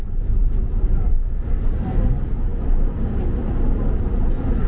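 Low, steady rumble of a double-decker bus's engine and road noise, heard from inside the moving bus.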